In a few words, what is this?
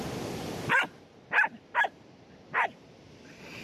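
dog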